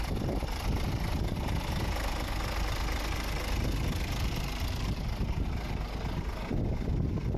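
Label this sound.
truck engine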